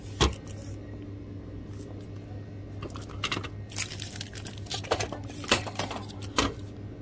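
Small framed signs being handled on a wire store shelf: scattered clicks and clacks as the frames knock against each other and the rack, several in quick succession near the middle, over a steady low hum.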